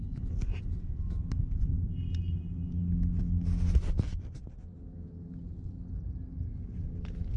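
Low, steady rumble on a body-worn action camera, with scattered knocks and rustling as it is jostled, and one loud rustling burst about three and a half seconds in.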